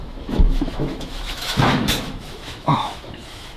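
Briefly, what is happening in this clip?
People climbing through a gap in plywood boarding over metal framing: irregular knocks, scrapes and clothing rustle.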